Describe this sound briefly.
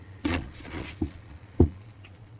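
Hydrochloric acid poured from a plastic jug into a glass beaker of gold pieces, with clicks and knocks from the screw cap, jug and glass.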